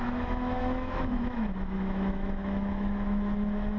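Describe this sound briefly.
Race car engine heard from inside the cabin at racing speed.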